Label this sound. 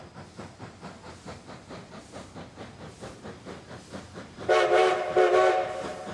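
steam locomotive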